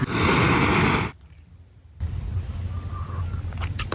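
A breathy exhale close to the microphone, lasting about a second, cut off abruptly into dead silence by an edit, followed by faint steady background noise with a few small clicks.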